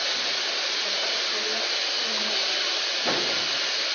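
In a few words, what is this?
hiss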